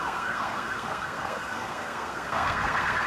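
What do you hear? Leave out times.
Emergency vehicle sirens over street traffic.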